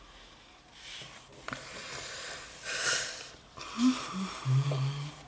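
Paper pages of a colouring book being leafed through, rustling in a few bursts, the strongest about halfway in. Near the end come a couple of short low hums.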